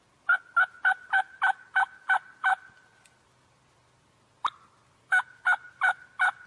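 Wild turkey yelping: a run of eight quick yelps, a single sharp click about four seconds later, then four more yelps.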